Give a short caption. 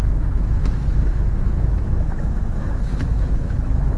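A small wooden fishing boat's engine running steadily, a low even drone that does not change.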